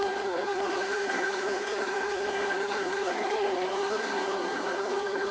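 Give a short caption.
High-powered countertop blender pureeing soaked cashews and dates with water.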